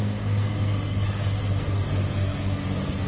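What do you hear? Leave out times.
Class 158 diesel multiple unit pulling away and passing, its underfloor diesel engines giving a steady low drone.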